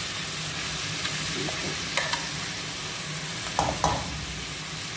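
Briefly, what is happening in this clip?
Chicken pieces sizzling steadily in hot oil in a stainless steel pot as they brown. A metal slotted spoon scrapes and clicks against the pot a dozen or so times as they are stirred.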